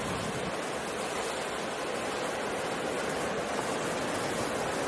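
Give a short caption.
Heavy surf of a rough, stormy sea: breaking waves in a steady, unbroken rush, with wind.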